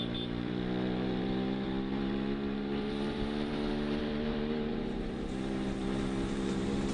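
Motorcycle engine and exhaust pulling hard at highway speed, the engine note climbing slowly for about six seconds and then holding steady, with wind rush over it.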